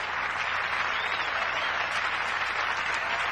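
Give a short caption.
Studio audience applauding steadily.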